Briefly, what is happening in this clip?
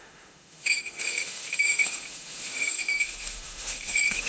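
Dry leaves rustling and crackling under a red-tailed hawk holding down a squirrel it has caught.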